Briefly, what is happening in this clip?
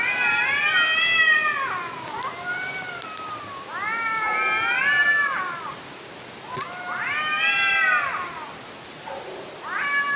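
Cats caterwauling.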